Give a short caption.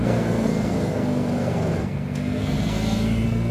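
Two-stroke chainsaw bucking maple branches, its engine revving up and easing off over and over as it cuts. A steady engine drone runs underneath.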